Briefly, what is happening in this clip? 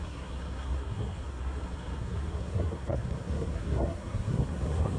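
Wind buffeting the phone's microphone on a moving motorbike, over the low rumble of the ride.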